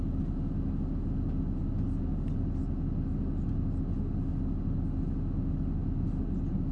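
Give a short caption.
LiAZ-5292 city bus running, heard from inside the cabin: a steady engine drone and running noise.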